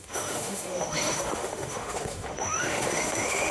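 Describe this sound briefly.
Electric motor of an Axial Jeep Wrangler R/C crawler whining, with the tyres crunching over loose dirt and twigs.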